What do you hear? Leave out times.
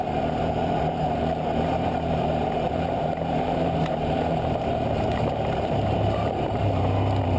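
Can-Am Outlander 650 X mr ATV's V-twin engine running while riding on a trail.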